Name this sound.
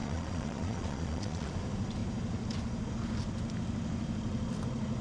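truck engine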